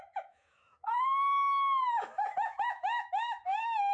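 A woman laughing hard: a few quick laughs, a short pause, then a long high-pitched shriek of laughter lasting about a second, followed by rapid rhythmic laughs of about four a second and another high held cry starting near the end.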